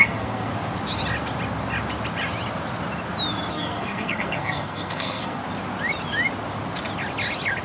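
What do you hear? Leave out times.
Wild songbirds chirping.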